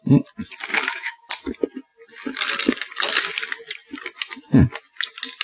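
Plastic candy bag crinkling in two spells, briefly about a second in and for about a second near the middle, with a couple of short closed-mouth hums.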